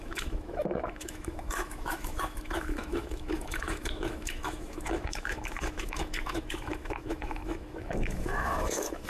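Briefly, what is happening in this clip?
Close-up eating sounds of braised pork hock: wet, sticky smacking, sucking and chewing as the fatty meat and skin are bitten and torn off the bone, with irregular sharp mouth clicks.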